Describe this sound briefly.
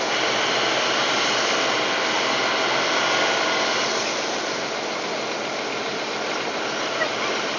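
A heavy engine running steadily under an even hiss, with a few steady droning tones and no change in speed.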